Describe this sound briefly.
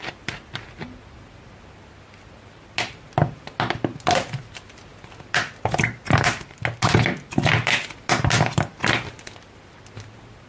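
Plastic Coca-Cola bottle crackling and popping in the hand as cola is poured out of it, in irregular clusters.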